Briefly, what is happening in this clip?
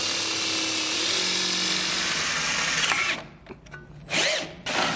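Cordless drill running with a steady high whine as a twist bit bores a hole through sheet metal clamped in a vise, its pitch dipping and recovering a few times under load.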